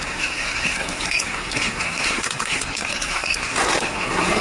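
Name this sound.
handling noise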